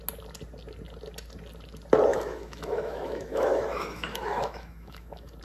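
Metal spatula stirring thick, milky gajrela (carrot and rice pudding) in a steel pot. A few wet, gloopy strokes start about one and a half seconds in and stop about a second before the end.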